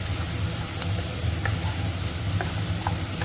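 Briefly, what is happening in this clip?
Diced carrots and green chillies sizzling as they stir-fry in a nonstick pan, with a spatula scraping and clicking against the pan and a steady low hum underneath.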